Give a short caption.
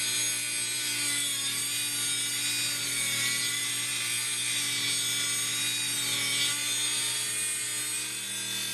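Dremel rotary tool on a flexible shaft, with a metal cutting wheel, grinding through metal bolts to shorten them.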